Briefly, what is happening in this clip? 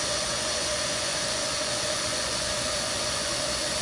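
DC TIG welding arc on thin stainless steel at 45 amps from an Everlast PowerTIG 255 EXT, burning steadily as a continuous even hiss with a faint steady tone.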